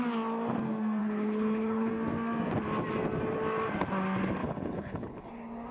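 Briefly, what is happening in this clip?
Renault Clio RS rally car's 2.0-litre four-cylinder engine held at high revs under hard acceleration.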